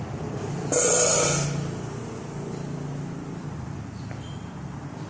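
Steady low hum of a motor vehicle engine running, with a brief louder rush of noise about half a second in.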